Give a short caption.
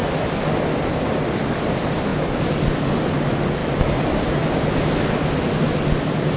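Waves and churning surf in a boat inlet, with wind buffeting the microphone, over the steady low drone of boat engines.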